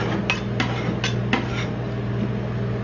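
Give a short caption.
Two metal spatulas chopping and scraping on a metal rolled-ice-cream plate as toppings are chopped into the cream base.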